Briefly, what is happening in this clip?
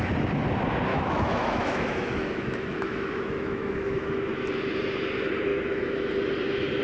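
Car travelling along a highway.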